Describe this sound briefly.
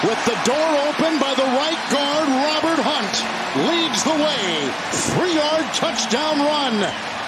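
NFL television broadcast audio at a lower volume: a commentator talking over steady stadium crowd noise after a touchdown.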